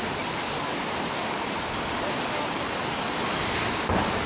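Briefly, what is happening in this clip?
Aerial firework shell going off.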